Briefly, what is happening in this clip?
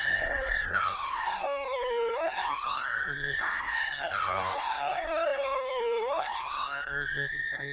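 Police car siren, loud.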